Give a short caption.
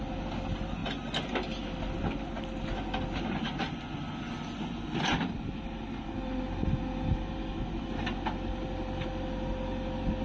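JCB 3DX backhoe loader's diesel engine running under hydraulic load while it digs, with a steady whine. A handful of sharp metal clanks of the bucket and boom come through it.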